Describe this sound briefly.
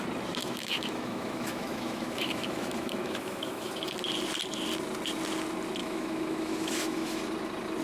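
Scania N230UD double-decker bus heard from inside the passenger saloon: its nine-litre five-cylinder diesel runs with a steady drone.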